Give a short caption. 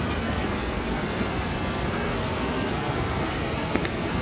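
River rapids rushing over boulders.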